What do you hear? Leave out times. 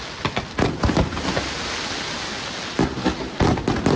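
Aerial fireworks display.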